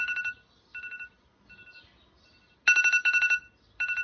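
iPhone alarm tone going off: groups of rapid high-pitched beeping, each loud group followed by quieter and quieter repeats, starting over about every three seconds.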